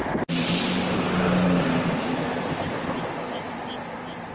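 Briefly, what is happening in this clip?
A Colas Rail Class 67 diesel-hauled test train passing.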